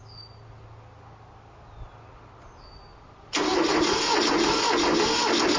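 Mitsubishi MT372 tractor's two-cylinder diesel engine starting cold on glow plugs: after a quiet stretch with a few faint bird chirps, it fires suddenly about three seconds in and keeps running steadily.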